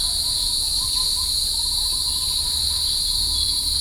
種瓜路.草楠, 桃米里 - early morning
in the wetlands, Bird sounds, Insects sounds, Cicada sounds